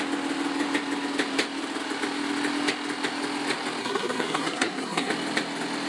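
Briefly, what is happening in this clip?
1989 Kawasaki KX500's two-stroke single-cylinder engine idling steadily.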